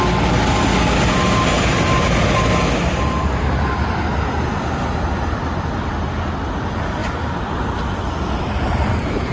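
Small Volvo rubbish truck's warning beeper sounding in a steady on-off pulse over its running engine. The beeping stops about three seconds in, leaving a quieter steady background noise.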